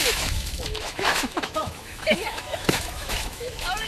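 A bucketful of water thrown over a person, hitting them and splashing onto the pavement in the first half second, followed by scattered shouts and voices.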